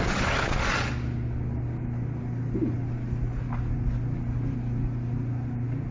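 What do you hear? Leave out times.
Black & Decker GrassHog 800 W electric string trimmer running and cutting grass with a steady motor whine.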